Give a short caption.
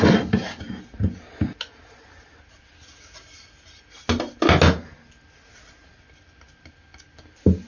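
Woodworking glue-up: wood glue spread and rubbed over thin boards, the boards handled and set down with light knocks.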